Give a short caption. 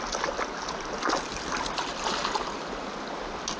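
Shallow river flowing steadily, with a few short splashes and knocks as a large brown trout is netted and handled in the water.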